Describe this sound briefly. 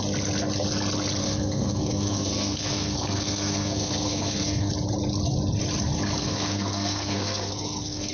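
Oil running and splashing in the open on-load tap changer compartment of a power transformer while a hand works inside it during cleaning, over a steady low hum.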